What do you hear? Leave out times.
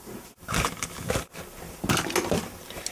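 Bedding rustling and things being handled, in several short bursts with abrupt dead cuts between them: a sheet and duvet shifting as a hand moves about the bed and reaches for a phone.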